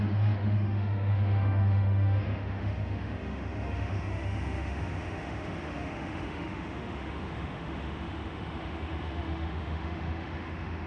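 Beech 1900C twin turboprop, with its two Pratt & Whitney Canada PT6A engines, climbing out after takeoff: a propeller drone with a strong low hum that drops off about two and a half seconds in as the plane turns away, leaving a fainter steady drone and rush as it recedes.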